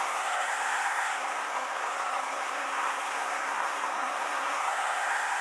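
Suzuki GSX-R1000 JSB1000 race bike's inline-four engine running at high revs under throttle. Its pitch climbs, dips slightly about one and a half seconds in, climbs again, then falls sharply near the end.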